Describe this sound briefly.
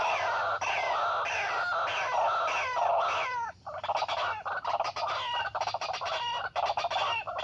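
White-breasted waterhen calling.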